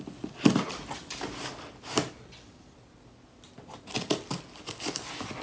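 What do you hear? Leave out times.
Cardboard shipping box being opened by hand: scattered taps, scrapes and tearing of packing tape and cardboard, with short quiet gaps between.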